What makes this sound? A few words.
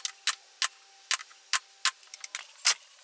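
nail gun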